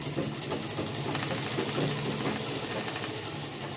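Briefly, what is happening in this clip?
Sewing machine stitching through fabric in two runs of fast, even ticking.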